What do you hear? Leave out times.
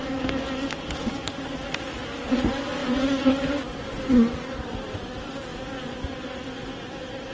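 Many honeybees buzzing at an open hive: a steady hum with a slightly wavering pitch.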